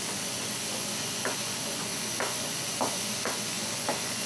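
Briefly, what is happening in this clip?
Steady hiss of kitchen background noise.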